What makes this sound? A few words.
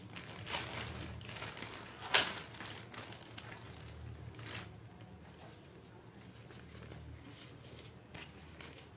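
plastic bag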